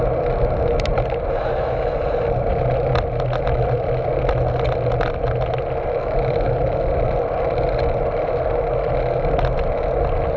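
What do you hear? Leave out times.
Steady wind and tyre noise from a moving bicycle, heard through a camera mounted on the handlebar stem.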